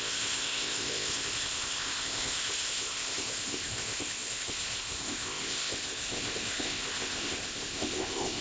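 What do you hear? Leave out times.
Steam locomotive hissing steadily, with steam blowing from the open cylinder drain cocks as it moves along.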